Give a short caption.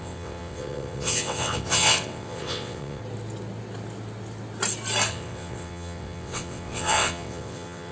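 A plucked chicken carcass is being washed by hand in a stainless steel bowl of water, giving splashing and clinks against the metal bowl.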